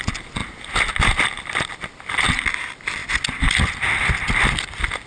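Gloved hands scooping and packing snow: irregular crunching and scraping, with a sharp knock about three seconds in.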